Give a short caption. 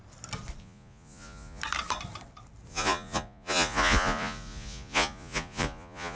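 Rose-ringed parakeet biting and crunching a green chilli with its beak.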